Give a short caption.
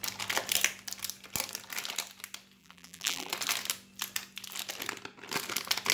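Plastic Oreo cookie wrapper crinkling in irregular bursts as it is peeled down and off a frozen ice pop by hand.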